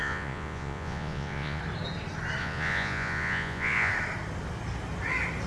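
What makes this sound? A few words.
crow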